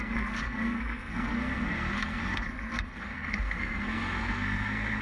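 Resleeved 427ci aluminum LS V8 of an Ultra4 off-road race car running hard under load, its revs rising and falling as the throttle is worked, with a sharp knock about two and a half seconds in.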